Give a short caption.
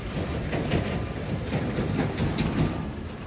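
Diesel engines of a Doosan 140W wheeled excavator and a Massey Ferguson 385 tractor running with a steady heavy drone.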